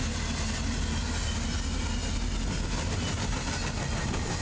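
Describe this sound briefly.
Empty intermodal well cars of a freight train rolling past close by: steady wheel-on-rail noise.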